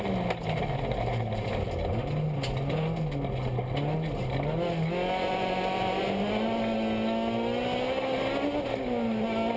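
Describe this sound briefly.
Honda Civic rally car's B20 four-cylinder engine heard from inside the cabin, driven hard. Its pitch climbs and drops again and again as it revs up through the gears and falls back.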